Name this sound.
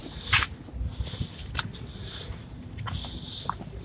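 footsteps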